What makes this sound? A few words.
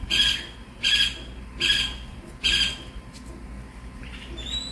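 animal calls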